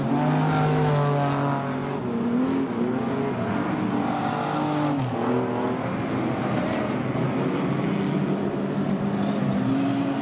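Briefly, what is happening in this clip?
Superstock race cars' V8 engines running together on a dirt oval, several overlapping engine notes rising and falling as the cars accelerate down the straights and back off into the turns.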